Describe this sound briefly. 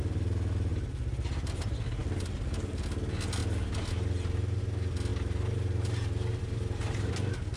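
Polaris RZR XP 1000 side-by-side's parallel-twin engine running steadily at low speed while rock crawling.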